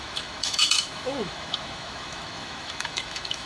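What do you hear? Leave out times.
Mussel shells clicking as they are handled and picked apart over a glass dish: scattered sharp clicks.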